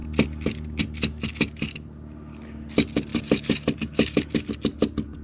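Rapid plastic-and-brass clicking as a red 3D-printed speed loader is tapped to drop .22 LR cartridges into a Ruger Mark IV pistol magazine: two runs of quick taps, about four or five a second, with a short pause about two seconds in. A steady low hum runs underneath.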